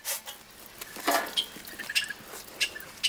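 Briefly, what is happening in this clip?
Wet gravel being dug into: stones scraping and clicking against each other in quick, irregular strokes.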